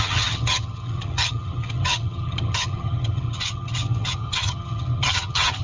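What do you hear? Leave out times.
Hand tools scraping and clicking on brick and mortar in quick, irregular strokes, with a few longer scrapes, over a steady low hum.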